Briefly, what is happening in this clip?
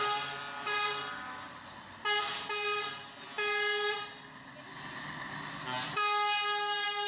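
Truck air horns sounding over running truck engines.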